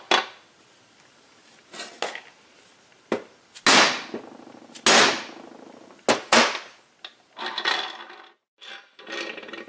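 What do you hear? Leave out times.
A mallet striking a homemade metal seal driver, driving a crankshaft seal into a Husqvarna 372XP chainsaw crankcase: a run of irregular knocks, some light taps and a few hard blows, each ringing briefly.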